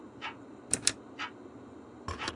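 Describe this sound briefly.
Scattered clicks of a cassette boombox's keys and controls being pressed, coming singly and in small quick clusters.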